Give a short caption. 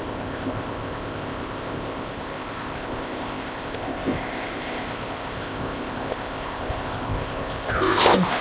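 Steady rush of shallow stream water.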